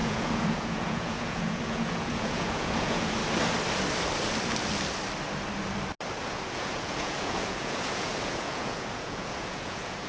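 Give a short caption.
Outboard motors of a center-console fishing boat running hard through rough surf, engine pitch rising and falling with the throttle, over the wash of breaking waves.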